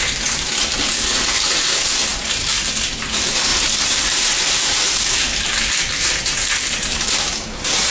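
Plastic piping bag crinkling and rustling in irregular swells as it is squeezed and worked by hand to smear melted chocolate around its inside walls.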